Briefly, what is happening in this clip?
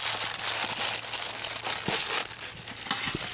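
Disposable plastic gloves crinkling as hands slice dragon fruit with kitchen knives over a steel bowl, with many small clicks and taps of knife and fruit.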